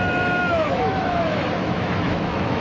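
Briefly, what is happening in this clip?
Building implosion.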